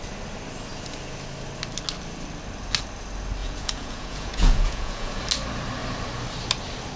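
A few light clicks and taps from handling a Samsung Galaxy Tab A (SM-T285) tablet's plastic casing as fingernails work along its edge seam, with one heavier thump a little past halfway, over steady background noise.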